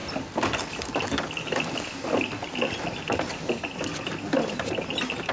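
Footsteps of several people on the wooden plank deck of a hanging footbridge: irregular knocks, a couple each second.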